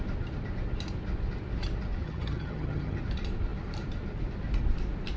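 Steel spoons clicking and scraping against small steel bowls as kheer is eaten: scattered light clinks at irregular moments over a steady low hum.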